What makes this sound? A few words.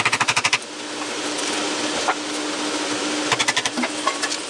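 hammer and chisel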